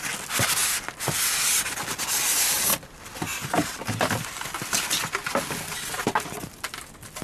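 Unboxing sounds: a cardboard box and its foam packing scraping and rustling, with the plastic bag around a ceiling fan crinkling as the fan is pulled out. A dense rustle about a half to two and a half seconds in, with scattered knocks and taps throughout.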